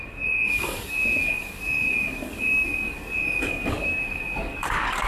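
ICE train's door-closing warning: a high, steady beeping while the two sliding plug doors close, with a hiss from the door mechanism starting about half a second in. Near the end the beeping stops and the doors shut with a couple of loud clunks.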